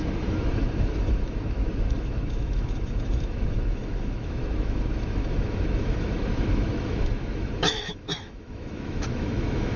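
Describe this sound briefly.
Steady low rumble of a moving car's engine and tyre noise heard from inside the cabin.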